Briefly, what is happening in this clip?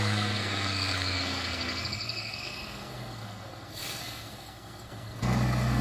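Heavy vehicle engine working hard.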